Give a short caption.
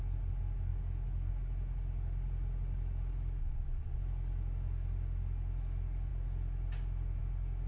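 Steady low rumble of a London double-decker bus, heard from inside the upper deck: engine and road drone, with a few sharp clicks or rattles.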